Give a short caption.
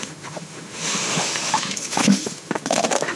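Plastic ice skimmer scooping slush and ice chips out of an ice-fishing hole: short bursts of scraping and sloshing.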